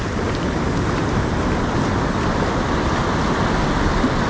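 Ocean surf washing up a sandy beach: a steady rush of breaking waves, with wind rumbling on the microphone.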